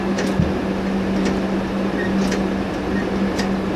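A 3D-printed plastic weight-driven pendulum clock ticking, about one sharp tick a second, over a steady low hum.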